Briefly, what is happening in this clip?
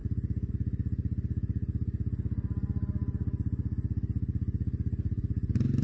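All-terrain vehicle (quad bike) engine running at a steady idle.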